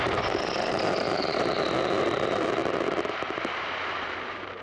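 Pyrotechnics crackling and fizzing in a dense, continuous crackle, with a thin high whistle that falls slightly over the first few seconds. The crackle thins out and fades over the last two seconds.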